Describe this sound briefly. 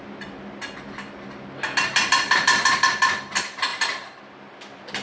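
A few light clicks.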